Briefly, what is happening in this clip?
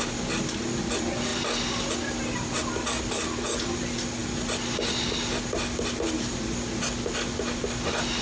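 Pencil scratching on paper in many short, quick strokes while sketching, faint, over a steady low hum.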